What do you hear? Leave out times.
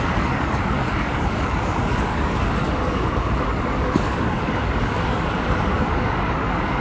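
Train running: a steady, unbroken rumble with no pauses.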